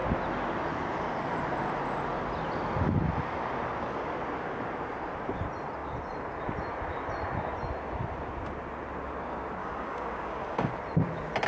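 Steady outdoor background noise with no clear source, and a few sharp knocks about a second before the end.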